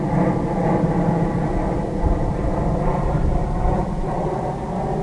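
Electric motor and propeller of an FPV flying wing running steadily under power, a constant buzzing drone of even tones over a low rumble, heard through the aircraft's onboard microphone.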